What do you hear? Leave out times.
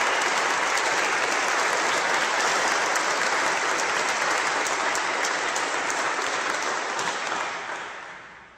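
A large congregation applauding.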